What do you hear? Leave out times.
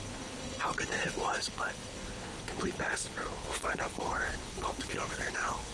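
A man whispering in a low, breathy voice, with a few short high chirps and light clicks between his words.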